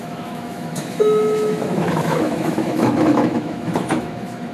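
Passenger doors of a JR Kyushu 815 series electric train closing. A short steady warning tone sounds just after a second in, then the doors slide shut with a mechanical rush and close with a clunk near the end.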